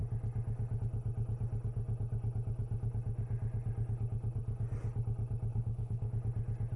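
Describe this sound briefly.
Kawasaki Vulcan S's 649 cc parallel-twin engine running at low revs as the motorcycle rides slowly.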